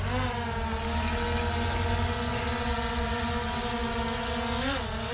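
DJI Mavic 2 quadcopter hovering just after lift-off, its propellers giving a steady buzzing whine. The pitch dips slightly as it settles at first, and it wavers up and down near the end as the drone moves.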